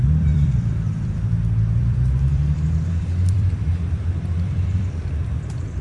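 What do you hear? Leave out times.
A motor vehicle's engine running off-camera.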